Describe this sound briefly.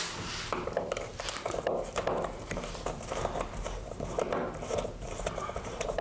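A few footsteps.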